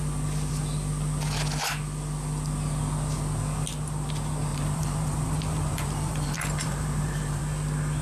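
Light clicks and taps of small metal model-engine parts being handled and worked apart by hand, a handful of separate clicks with the sharpest about one and a half seconds in, over a steady low hum.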